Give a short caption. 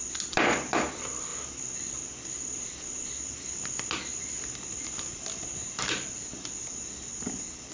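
Small precision screwdriver and tiny screws clicking and tapping against a smartphone's plastic midframe as the screws are fitted, in scattered sharp clicks.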